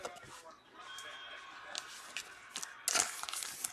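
Crinkling of a thin clear plastic card sleeve as a trading card is handled and slid out of it, loudest in a burst of crackles near the end.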